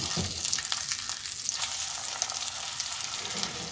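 Cauliflower fritters frying in butter and oil in a nonstick pan: a faint, steady crackling sizzle, with a few light knocks as a silicone spatula works under them.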